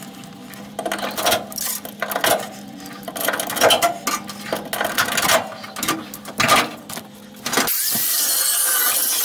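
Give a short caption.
A long run of irregular sharp clicks and knocks from sheet metal being handled.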